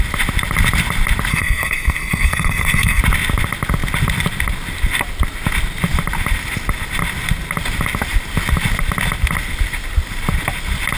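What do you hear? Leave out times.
Cube LTD Pro mountain bike ridden fast over rough dirt trail, heard through a chest-mounted action camera: a constant rattling clatter and rumble of tyres and frame over the bumpy ground.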